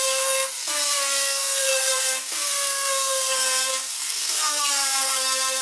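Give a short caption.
Angle grinder running with a steady whine while grinding the car's sheet-steel body panel.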